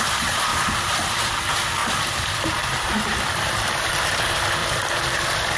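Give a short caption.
Meatballs sizzling in sauce in a nonstick frying pan, stirred with a plastic spatula that knocks and scrapes against the pan.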